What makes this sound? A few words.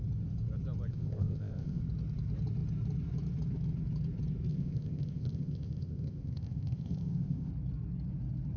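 car engine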